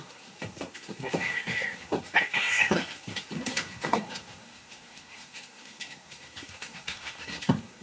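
A cat meowing twice, about one and two seconds in, amid thumps and scuffling as a kitten and a chihuahua play-fight on tatami mats; the loudest thump comes right at the start.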